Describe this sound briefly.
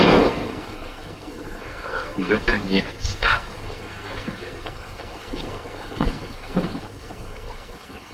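Men's voices in short, scattered bursts and low murmurs.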